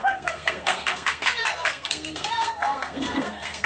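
A small crowd's hand clapping, densest in the first couple of seconds, with voices talking and calling out over it.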